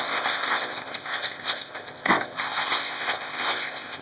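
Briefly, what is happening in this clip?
Clear cellophane gift wrap crinkling and rustling in irregular crackles as small hands handle and pull at it.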